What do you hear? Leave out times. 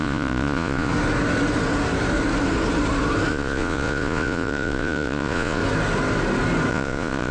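Engines of a pack of dirt late model race cars (V8s) running at high revs around a dirt oval: a loud, steady drone whose pitch wavers slightly as the cars go through the turns.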